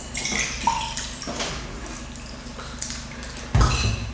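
Close eating and drinking sounds: chewing and sipping from a cup, with a loud thump a little over three seconds in.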